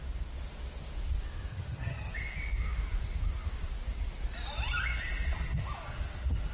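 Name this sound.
animal call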